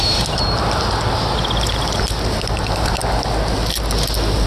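Steady rush of a mountain river with wind buffeting the microphone, and scattered sharp clicks and light rattles, most of them between about one and a half and three and a half seconds in.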